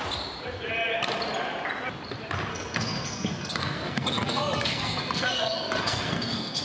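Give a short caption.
Live basketball game sound in a gym: a basketball dribbled and bouncing on the hardwood floor in repeated short thuds, mixed with players' indistinct voices and shouts, echoing in the large hall.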